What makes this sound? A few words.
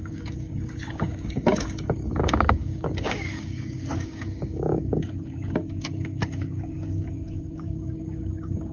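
trolling motor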